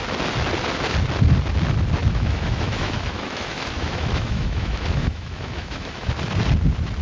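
Wind buffeting the camcorder's microphone: a rumbling, rushing noise that swells and eases in gusts, strongest about a second in and again near the end.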